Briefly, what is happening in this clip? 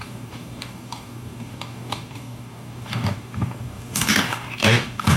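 Light clicks and taps of a screwdriver and fingers on the plastic case of a FrSky X-Lite radio transmitter as it is closed up and its screws are fitted.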